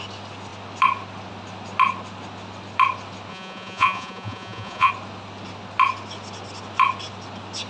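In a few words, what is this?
metronome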